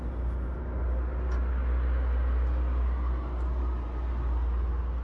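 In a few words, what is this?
vehicle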